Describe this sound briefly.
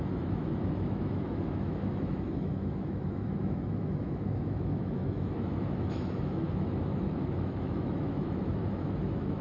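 Diesel engines of several fire apparatus idling together during a morning apparatus check: a steady low drone.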